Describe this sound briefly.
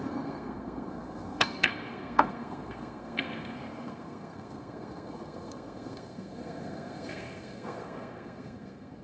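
Snooker balls striking.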